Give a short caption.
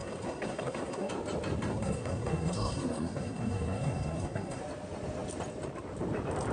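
A Komatsu PC200LC hydraulic crawler excavator runs steadily, its diesel engine under load as it works its grapple. Brief high squeaks come now and then.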